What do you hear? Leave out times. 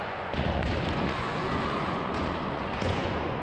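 Hockey skate blades scraping and cutting on ice, with heavy low thuds and many sharp clacks of sticks and pucks in a large indoor rink.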